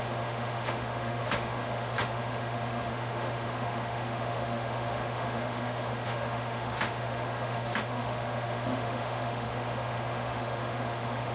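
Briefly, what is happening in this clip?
Kitchen knife chopping bok choy on a cutting board.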